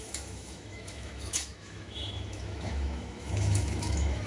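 Half a lemon being squeezed by hand over raw chicken in a bowl: a few light clicks and knocks of handling, the strongest about one and a half seconds in, over a low steady hum.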